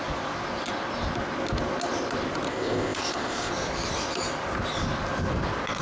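Scattered small metallic clicks and taps as the parts of a disassembled Aisan carburetor are handled, over a steady background hiss.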